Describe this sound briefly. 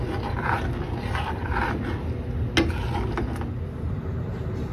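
Metal spoon stirring soup in an aluminium saucepan, scraping against the pan, with two sharp clinks of spoon on metal.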